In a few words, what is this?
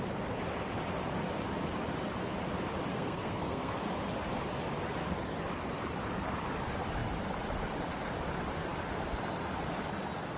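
stream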